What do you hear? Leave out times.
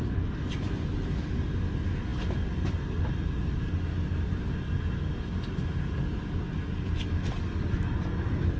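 Steady low drone of the sportfishing boat's engine machinery, with a few light clicks and taps scattered through it.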